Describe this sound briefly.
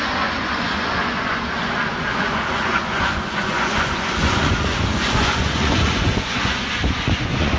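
Rolls-Royce Trent XWB turbofans of an Airbus A350-1000 on approach with its landing gear down, passing low overhead.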